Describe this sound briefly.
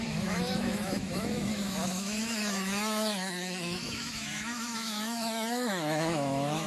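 85 cc motocross bikes racing, their engines revving up and down with the throttle, several engine notes overlapping.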